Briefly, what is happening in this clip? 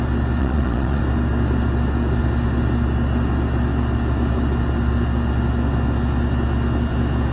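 2001 York central air conditioner's outdoor condensing unit running with its fan spinning: a steady hum with a constant tone over an even rush of air.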